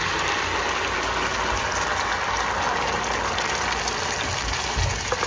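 Blended chile-and-tomato salsa sizzling steadily as it is poured into a hot frying pan with a little oil, easing slightly near the end.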